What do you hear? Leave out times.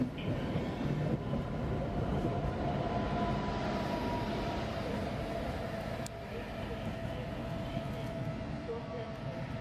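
Intercity passenger coaches rolling past on the track beside the platform, a steady rumble of wheels on rails.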